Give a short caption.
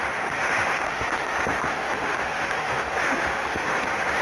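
Horse walking on a woodland track: scattered, irregular hoof thuds and soft clicks over a steady rustling hiss.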